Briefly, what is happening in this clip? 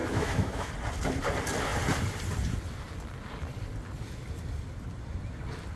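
Water splashing and sloshing in a metal stock tank as a tiger thrashes about in it.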